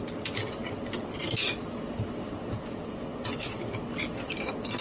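Metal clinks and taps of a steel wrench being fitted and worked on a nut on the axle of a Sturmey-Archer S3B hub. The nut is stuck and will not turn. A few sharp clicks are scattered through, the loudest about one and a half seconds in.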